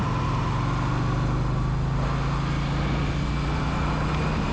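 Motorcycle engine running at a steady cruising speed, heard from on the bike, with a constant hiss of wind and road noise.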